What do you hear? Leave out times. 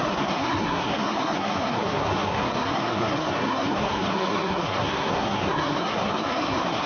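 Triple roller mill running steadily, grinding pigment into boiled linseed oil: a continuous machine hum with one steady tone.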